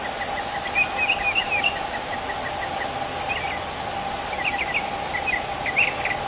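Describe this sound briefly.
Northern mockingbird singing: a string of varied, rapid phrases, many of them single notes repeated quickly in runs.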